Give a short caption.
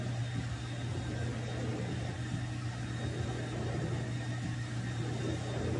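Portable carpet extractor running steadily, its vacuum motor sucking through a stainless-steel floor wand that is pushed and pulled across the carpet in repeated strokes.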